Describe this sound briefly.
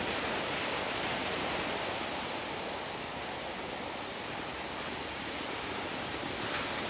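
Ocean surf breaking on a sandy beach.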